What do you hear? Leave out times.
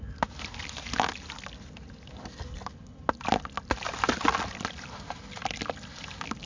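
Soft sand-cement chunks crumbled by hand over a basin of water, wet grit falling into the water and hands splashing as they dip and squeeze the chunks, in irregular bursts.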